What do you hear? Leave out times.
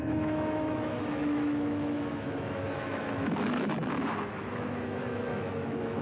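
Trailer soundtrack: sustained orchestral chords over a heavy, steady rumble.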